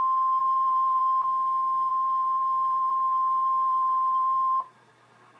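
A NOAA weather radio sounding its single 1050 Hz warning alarm tone, the signal that a warning message such as this severe thunderstorm warning is about to be read. One steady, loud, high beep that cuts off suddenly about four and a half seconds in, leaving a faint hiss from the speaker.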